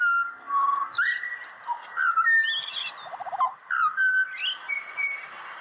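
Pied butcherbird singing a string of clear whistled notes, several of them sliding up or down in pitch, with higher chirps above.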